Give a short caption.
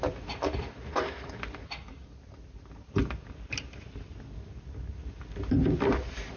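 Scattered light clicks and taps of a model railway switch and oiling needle being handled on a tabletop, about a dozen in all.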